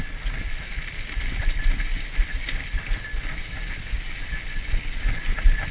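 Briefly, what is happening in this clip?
Mountain bike riding over a leaf-covered dirt trail: tyres rolling on the leaves and the bike rattling and clattering over bumps, with a constant rumble of wind on the microphone.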